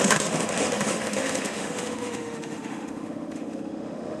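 Small engine of a radio-controlled model airplane idling steadily, one tone sagging slightly in pitch about two seconds in. A sudden loud burst of noise at the very start fades away over about a second.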